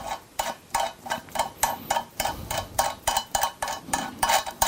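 Back nut being spun by hand onto a mixer tap's threaded shank: a quick run of light clicks, about four or five a second.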